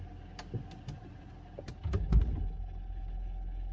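Handling noise: a few light clicks and knocks, then one heavy thump a little over two seconds in, over a steady low hum.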